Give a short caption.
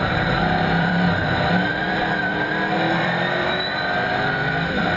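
Chevrolet Camaro race car's ZZ4 small-block V8 running hard at racing speed, heard from inside the cockpit, its revs rising and falling as the driver works through the gears and corners.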